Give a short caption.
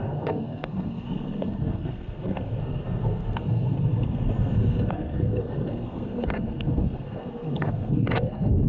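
Muffled underwater sound through a camera's waterproof housing.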